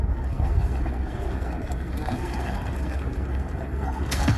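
River water flowing and lapping around a person wading waist-deep, with a brief louder splash about four seconds in as she moves through the water, over a steady low rumble.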